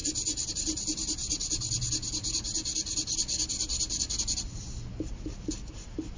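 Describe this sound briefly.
Felt-tip marker rubbing back and forth across paper in a steady scratchy hiss as it colours in an area.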